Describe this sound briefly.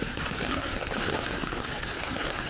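Rain falling on a wet street: a steady hiss with many sharp drop hits scattered through it.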